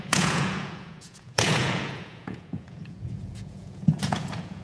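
Tennis racket being smashed in a fit of racket abuse: two loud cracks about a second apart, each ringing out for a second or so, then a lighter knock about four seconds in.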